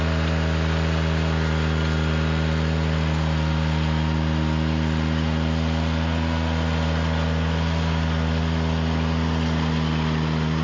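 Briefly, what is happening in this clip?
Ventrac 4520 compact tractor's engine running steadily under work.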